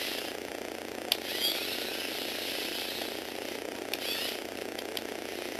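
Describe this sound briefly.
Small electric gearbox motor whirring as it drives a Lego Technic tricycle, its plastic gears running steadily.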